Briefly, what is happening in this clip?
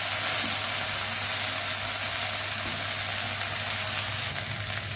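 Okra and potato bhujia sizzling steadily as it fries in oil in a metal kadhai, with a few short clicks and scrapes from the spatula stirring it against the pan. The vegetables have just started to cook through.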